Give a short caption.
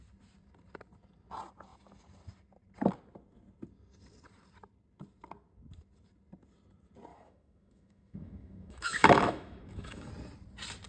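Cardboard and paper packaging of a boxed smartphone being opened by hand.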